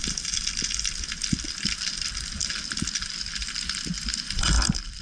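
Underwater ambience recorded by a diving camera: a steady crackle of fine ticks with small scattered knocks, and one loud, sudden thump about three quarters of the way through.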